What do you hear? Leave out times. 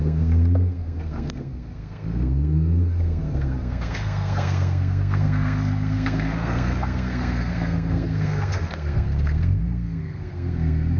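Four-door Jeep Wrangler engine revving up and falling back again and again as it crawls up a steep, rutted dirt hill, with a few sharp knocks and clicks from the tyres and rocks.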